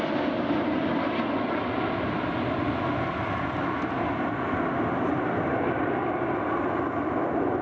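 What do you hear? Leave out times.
Eurofighter Typhoon jet taking off, its engines loud and steady.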